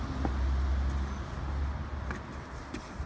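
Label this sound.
vehicle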